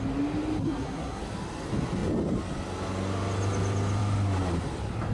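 Subaru Legacy B4 2.5i's EJ25 flat-four heard at the tailpipes while free-revving. It is blipped briefly, rising and falling, about half a second in, then held at raised revs for about two seconds before dropping back toward idle near the end.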